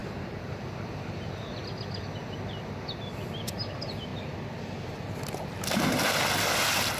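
A yellow Labrador jumps into a canal with a loud splash about five and a half seconds in, followed by about a second of churning water as it starts to swim.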